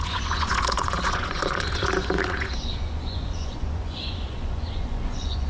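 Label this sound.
pouring liquid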